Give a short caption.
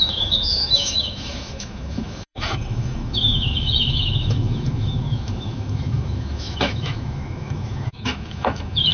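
Chef's knife chopping soft, peeled charred eggplant on a wooden cutting board.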